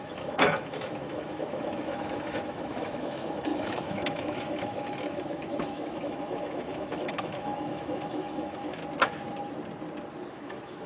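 1926 Whitcomb 4-ton storage battery mine locomotive running under power, its electric traction motor and gearing whining steadily as it pulls a loaded-looking mine car along narrow-gauge track. A few clicks and knocks from the wheels and couplings come through, with one sharp knock late on.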